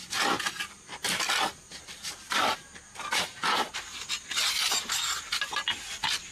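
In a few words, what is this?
clinking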